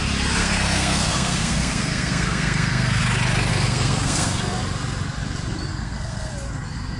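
Motor vehicles passing by on the road, a rising and falling engine and tyre noise that swells twice, about one and three seconds in, then fades away.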